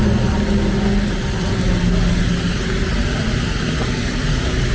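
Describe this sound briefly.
Steady outdoor city background noise: a low traffic rumble under an even hiss.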